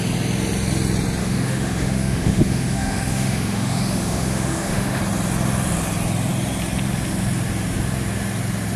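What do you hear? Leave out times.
Steady low outdoor rumble.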